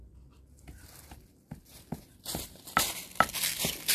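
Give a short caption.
Water from a garden hose running and splashing into a large metal basin while lemons, onions and fresh herbs are washed in it by hand.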